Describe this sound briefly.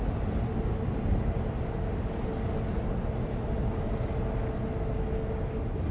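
Large passenger ro-ro ferry's engines and machinery running steadily as it comes in to berth: a low rumble with a steady hum, with wind on the microphone.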